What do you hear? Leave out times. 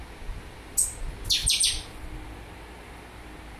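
A small caged songbird giving short, very high chirps.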